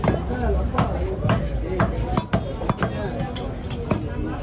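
Heavy butcher's cleaver chopping beef on a wooden chopping block, sharp strikes about twice a second, with a crowd of voices chattering behind.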